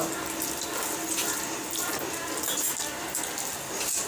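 Wet sounds of hands mixing and eating rice with fish curry on steel plates, with a few small clicks and a sharp clink near the end as a steel bowl is tipped against a steel plate.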